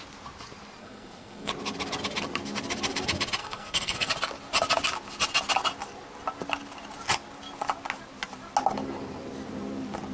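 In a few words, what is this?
knife cutting cardboard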